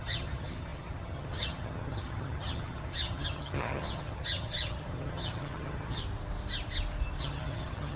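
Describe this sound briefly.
Small birds chirping.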